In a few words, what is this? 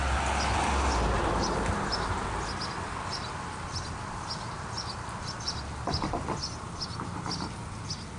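chirping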